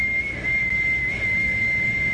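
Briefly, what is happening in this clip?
Two steady high whistling tones sounding together, blown on a small hand-held mouth instrument. They come in four long blasts with short gaps.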